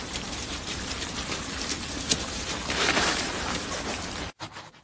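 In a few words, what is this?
water gushing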